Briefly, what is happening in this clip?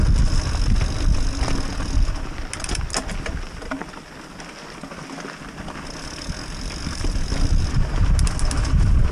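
Scott Spark mountain bike riding fast down dirt singletrack, heard from a camera mounted on the bike: wind buffeting the microphone, with tyres rolling on dirt and the bike rattling over bumps.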